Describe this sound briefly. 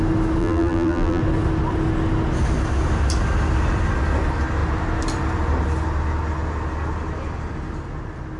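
Diesel railcar running: a steady engine hum over low rumble.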